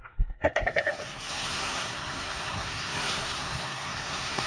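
Voices and a few knocks in the first second, then a steady, even rushing hiss with a faint low hum underneath.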